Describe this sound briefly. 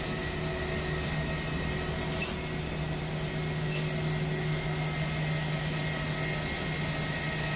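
Airbus A321 jet engines running at taxi power as the airliner rolls in to park: a steady low hum with a thin, constant high whine over it.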